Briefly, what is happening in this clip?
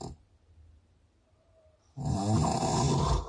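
A sleeping person snoring, picked up by a phone's microphone inside a truck cab.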